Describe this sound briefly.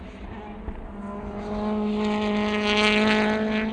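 Lada Vesta WTCC touring car's turbocharged engine at racing speed through an S-bend.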